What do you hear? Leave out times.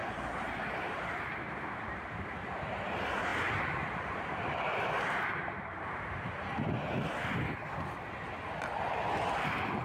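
Road traffic noise as SUVs and other vehicles drive past.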